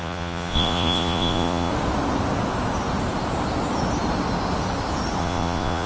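Steady outdoor background hiss. About half a second in, a high held note is heard, followed by faint high bird chirps.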